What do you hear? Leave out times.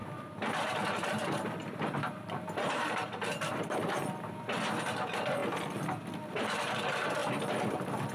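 Hydraulic rock breaker on a Caterpillar 320D excavator hammering rapidly into boulders, in long runs broken by short pauses, over the steady run of the excavator's diesel engine.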